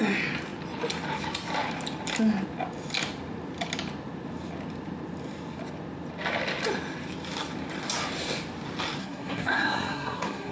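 Close-miked handling sounds: a paper napkin rustling and small clicks and knocks, with sips through a straw from a paper fast-food cup.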